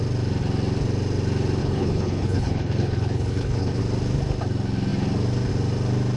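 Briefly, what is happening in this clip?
Polaris RZR XP 1000's parallel-twin engine running under way, heard from inside the cab.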